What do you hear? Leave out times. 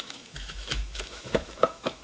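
Plastic wrapping on a Panini Prizm Draft football card box being torn and crumpled by hand: irregular crinkling and rustling with scattered sharp snaps, a few of them louder.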